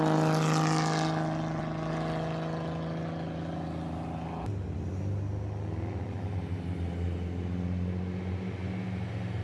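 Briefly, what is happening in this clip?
Old Japanese cars with loud aftermarket mufflers, among them Nissan Skyline Japans and S130 Fairlady Zs, driving past one after another.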